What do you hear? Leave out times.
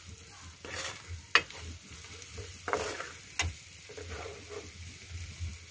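Onions and spices frying in oil in a stainless steel pan: a light sizzle under a plastic spoon stirring and scraping the pan.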